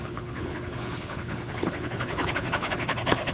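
Small dog panting rapidly, growing louder over the last second or so as it comes close.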